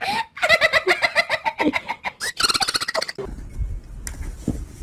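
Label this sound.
laughter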